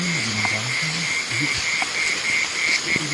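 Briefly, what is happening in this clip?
Night chorus of frogs and insects. Steady insect trilling runs throughout.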